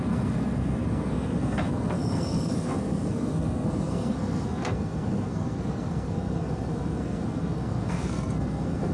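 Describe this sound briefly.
JCB 3DX backhoe loader working its backhoe arm: the diesel engine runs steadily under load, with a thin hydraulic whine on top. Scattered clanks and scrapes come from the steel bucket digging into gravel.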